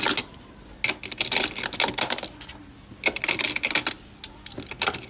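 Polished mookaite jasper flat stones clicking against each other as a hand rummages through a plastic bin and picks them out: irregular clusters of sharp clicks.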